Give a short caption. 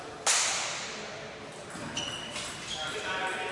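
A table tennis point: sharp hits of the ball on bats and table.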